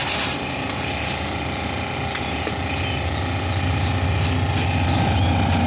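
A vehicle engine idling with a steady low hum, growing louder about five seconds in; a few light clicks of things being handled in the first half second.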